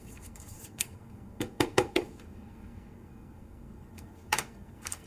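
Trading card being slid into a clear plastic sleeve and top loader: quiet plastic handling with a few light clicks and taps, a quick cluster of them about one and a half seconds in.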